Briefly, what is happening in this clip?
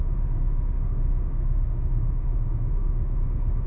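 Truck engine running steadily.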